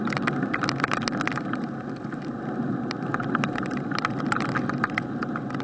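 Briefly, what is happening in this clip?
Rain pattering on an SJCAM SJ5000 Plus action camera's waterproof housing, a dense, muffled run of tiny taps over a steady rush of rain.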